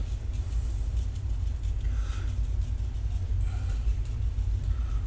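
A steady low rumble throughout, with the faint crunching of a hand salt grinder being twisted.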